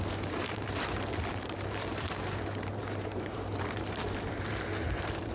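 Clear plastic packaging bag crinkling and rustling as it is handled and pulled open, with scattered small crackles, over a steady low hum.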